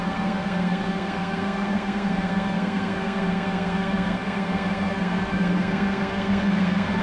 Rose Garden, Yambol, Bulgaria - water pumps
underground water pumps filling an artificial pond